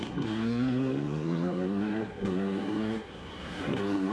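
Dirt bike engine revving hard under acceleration, its pitch climbing twice and dropping back between as the rider shifts, then wavering near the end.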